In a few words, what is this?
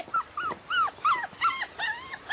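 dog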